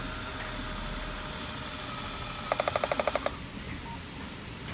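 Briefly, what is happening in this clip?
Radio-controlled model tractor's electric drive motor and gearing whining at a high pitch as it drives off towing a roller.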